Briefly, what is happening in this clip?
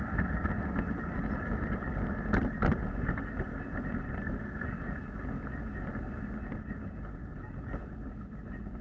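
Motor of a ride-on backyard miniature train running with a steady whine that slowly grows quieter, with a few sharp clicks along the way.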